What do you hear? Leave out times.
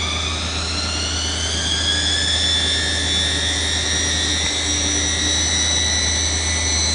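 Bosch Maxx 6 VarioPerfect washing machine spinning up.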